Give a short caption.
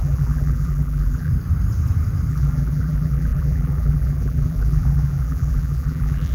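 Outdoor ambience: a steady low rumble.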